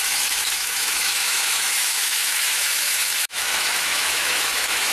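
Marinated boneless chicken pieces sizzling as they shallow-fry in hot oil in a pan: a steady crackling hiss. It breaks off for two moments, about three and a half seconds in and near the end.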